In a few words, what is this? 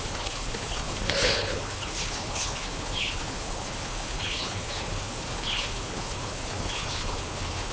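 bird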